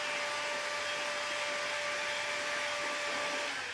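Electric heat gun running, a steady fan rush with a whine over it; it is switched off near the end and winds down.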